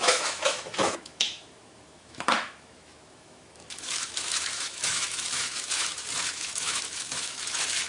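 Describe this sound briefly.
Kitchen food-preparation sounds: utensils clicking and knocking against dishes and bowls in short clusters, with several stretches of steady hiss in between.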